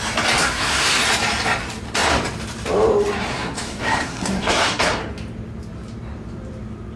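A foil-lined baking dish being handled and put into an oven: rustling and clatter of cookware, with one sharp knock about two seconds in.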